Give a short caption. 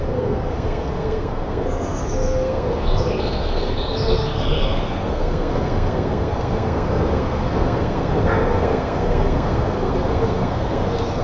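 Birds.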